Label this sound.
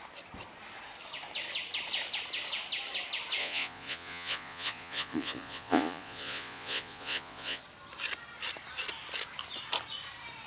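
vegetable peeler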